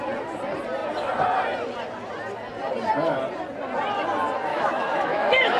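Crowd of spectators chattering: many voices talking over one another, none clearly picked out.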